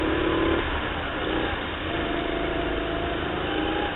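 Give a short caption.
Indoor racing kart's motor running flat out through a lap.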